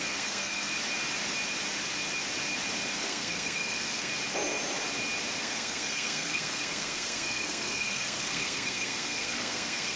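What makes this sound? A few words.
factory machinery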